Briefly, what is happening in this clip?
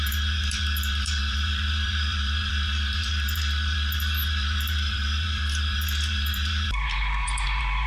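Steady low electrical hum and hiss from the recording chain, with a few faint computer clicks from mouse or keys as input values are entered.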